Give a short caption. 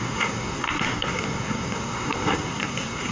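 Camera handling noise: scattered clicks and knocks as the camera is taken off its mount and moved.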